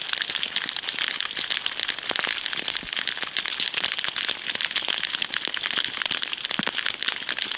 Bogart Hall, Ithaca, NY, USA - Ice melt (hydrophone mix)
Drips of water from icicles on the roof of Bogart Hall, snow crashes occasionally
Recorded with a hydrophone